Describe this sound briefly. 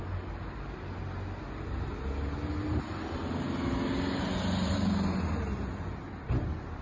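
A motor vehicle passing close by.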